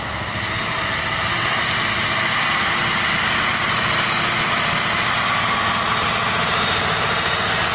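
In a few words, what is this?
truck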